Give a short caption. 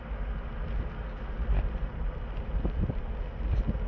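Steady wind rumble on the microphone, with scattered sharp knocks and clicks.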